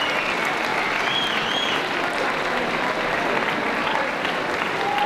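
Audience applauding steadily, with a few high held cries from the crowd in the first two seconds.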